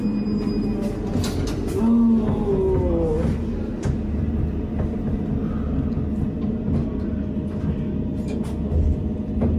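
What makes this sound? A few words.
elevator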